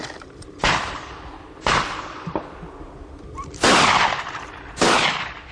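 Four shotgun shots at doves, in two pairs about a second apart, the last two the loudest, each trailing off in an echo. Fainter, more distant shots sound between them.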